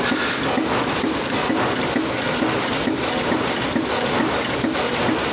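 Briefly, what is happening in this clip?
Taiwan-made nut former (cold-forging nut-making machine) running steadily: a fast, even clatter over a steady hum.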